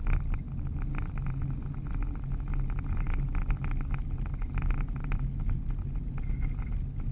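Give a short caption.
A car's engine and tyre noise at steady highway speed, heard from inside the cab, with a fast fine rattle over the low rumble.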